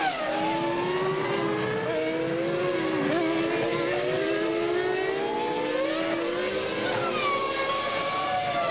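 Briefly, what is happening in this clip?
Several Formula One cars' 3-litre V10 engines at racing speed, overlapping.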